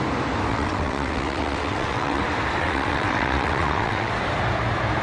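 Steady road traffic noise, an even low rumble with no distinct events.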